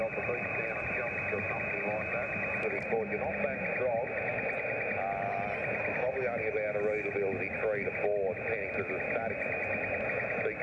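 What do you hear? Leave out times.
Single-sideband voice from a distant amateur station coming through a Yaesu HF transceiver's speaker on the 80 m band, over steady band noise and hiss. The audio is narrow and thin, cut off sharply above about 2.7 kHz.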